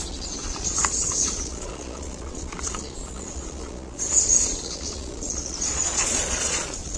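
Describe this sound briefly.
A schipperke mouthing and tugging at a cardboard tube hung on a string, giving faint scratchy scraping and rustling in short bursts.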